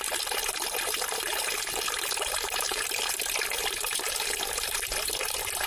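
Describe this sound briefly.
A water fountain running: a steady flow of water.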